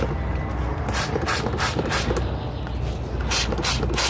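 Hand trigger spray bottle squirting liquid onto plant leaves: a quiet stretch, then three short hisses of spray about half a second apart near the end.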